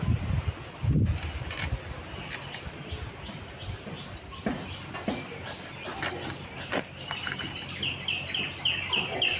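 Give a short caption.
Fish being scaled against an upright boti blade: a run of short scraping strokes and knocks.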